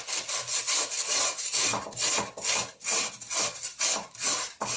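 Hand scrubbing the greasy outside bottom of a metal pan with toothpaste, quick back-and-forth rubbing strokes at about three a second, scouring off baked-on grease.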